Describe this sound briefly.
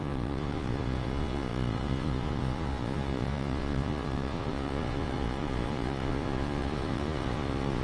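Diesel engine of a Caterpillar Challenger rubber-tracked tractor running steadily.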